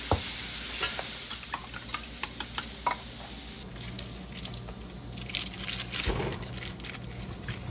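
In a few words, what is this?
frying food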